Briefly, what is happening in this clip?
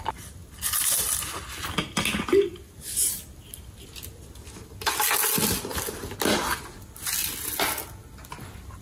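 Thin plastic bottles and containers being squeezed and handled, crinkling and crackling in irregular bursts, with sharp clicks and taps between them.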